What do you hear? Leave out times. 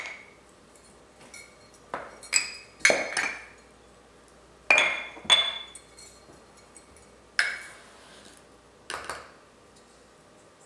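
Metal measuring cup clinking and scraping against sugar canisters and a stainless steel mixing bowl as sugar is scooped out and tipped in. About ten separate sharp clinks and knocks, spaced irregularly.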